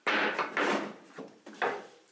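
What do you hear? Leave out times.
Hardwood bench parts knocked together during assembly.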